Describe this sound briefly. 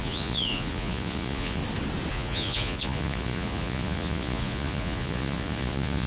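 Outdoor ambience: a steady high insect drone with a faint pulsing note, over a low rumble.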